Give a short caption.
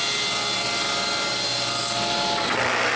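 King table saw running steadily as a panel is ripped to width.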